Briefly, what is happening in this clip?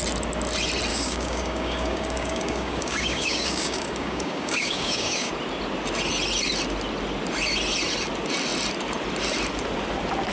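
Shimano Sephia 3000S spinning reel being cranked.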